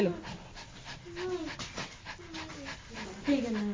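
A pet dog panting in quick breaths close to the microphone, after a brief spoken word at the start.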